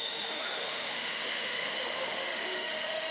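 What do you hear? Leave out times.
Class 380 electric multiple unit accelerating away from the platform and passing close by.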